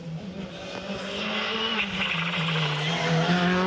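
Rally car engine approaching a hairpin, growing louder, its pitch stepping up and down as the revs change.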